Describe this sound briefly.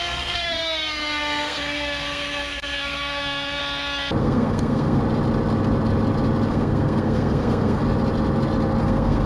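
Electric wood router running as it cuts along a plank, its motor whine dipping and rising in pitch under the load.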